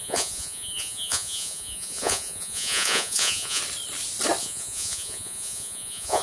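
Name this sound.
sickle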